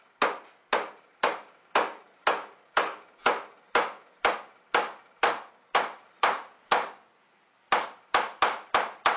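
Mallet blows hammer-forming the edge flange of a 0.025 aluminum wing rib over a wooden form block: sharp strikes with a short ring, about two a second, then after a brief pause a quicker run of about six.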